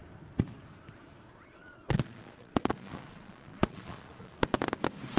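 Aerial firework shells bursting with sharp bangs, one or two a second at first, then a quick run of cracks near the end as several shells go off together.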